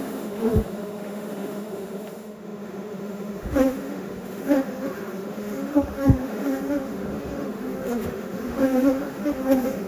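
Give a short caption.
Honeybees humming over the open frames of a hive, a steady buzz of many wings with a few scattered faint clicks, from a colony the beekeeper finds calm and gentle.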